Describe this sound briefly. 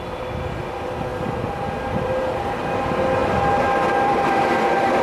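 Electric locomotive hauling a regional passenger train pulls away from the station and draws closer, getting steadily louder. Its motors give a whine that rises in pitch as it gathers speed.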